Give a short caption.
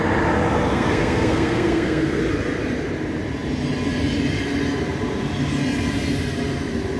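ICE 1 high-speed train passing through the station without stopping.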